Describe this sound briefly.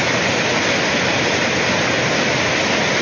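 Water rushing steadily down a small waterfall over a rock slab into a river pool.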